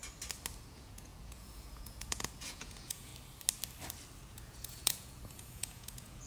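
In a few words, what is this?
silence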